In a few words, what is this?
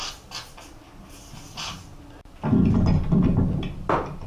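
pipe wrench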